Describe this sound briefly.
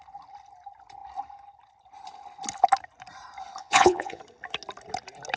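Water sloshing and splashing against a handheld camera as it moves from underwater to the surface, with several sharp splashes and bubbly clicks.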